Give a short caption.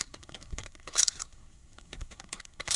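Crackling, tearing noise full of sharp clicks.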